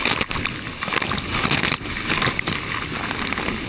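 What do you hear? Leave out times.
Water of a breaking wave rushing and splashing around a surfboard riding it, heard from a camera mounted on the board, with many sharp splash hits against the housing.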